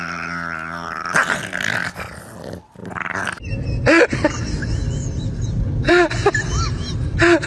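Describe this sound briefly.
Two pugs growling steadily while they chew and tug at a bone toy.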